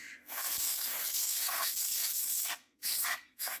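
Can of compressed air sprayed through its straw nozzle to blow dust off a circuit board: one long hissing blast of about two seconds, then two short bursts.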